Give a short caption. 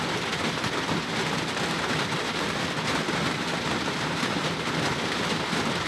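Steady rain of a thunderstorm.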